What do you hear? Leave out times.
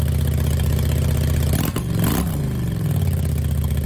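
Honda Shadow 600's V-twin engine starting and idling, with a few short throttle blips.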